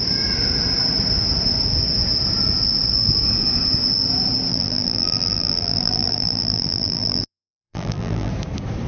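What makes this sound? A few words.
whine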